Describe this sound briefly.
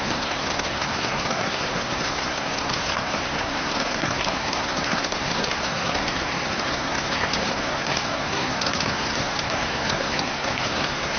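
Steady rain falling on canal water: a constant hiss of countless small drop impacts.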